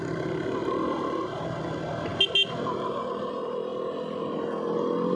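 KTM RC motorcycle running at steady road speed, with two quick beeps of a vehicle horn about two seconds in.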